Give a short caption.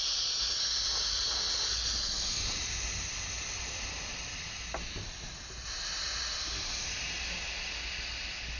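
Pressurised oxygen hissing out of the aircraft oxygen-servicing lines as about 2,000 PSI is bled off after filling.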